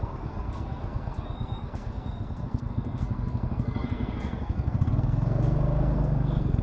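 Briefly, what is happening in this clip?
Royal Enfield Classic 350 motorcycle riding through city traffic.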